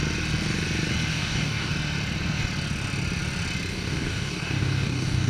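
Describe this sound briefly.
ATV engine running as the quad rides along a dirt trail, its pitch rising and falling with the throttle.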